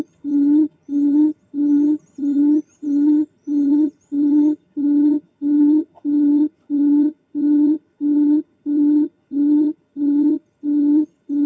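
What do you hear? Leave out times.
Quail call played through a speaker as a trapping lure.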